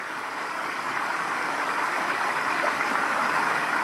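A steady rushing noise like a stream of running water, fading in gradually over the first couple of seconds and then holding steady.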